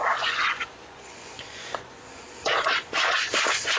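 Metal spoon scraping and churning through stiff cookie dough in a mixing bowl. There is a short burst of strokes at the start, a pause with one small click, then a quick run of repeated strokes from a little under three seconds in.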